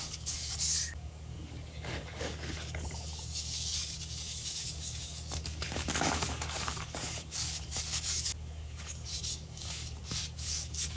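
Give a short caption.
Hands crumbling and squeezing dry, crumbly coloured powder blocks.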